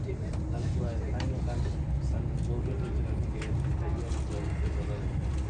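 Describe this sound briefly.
Inside a coach of a High Speed Train hauled by Class 43 power cars, running at speed: a steady low rumble of wheels on rail with scattered sharp clicks.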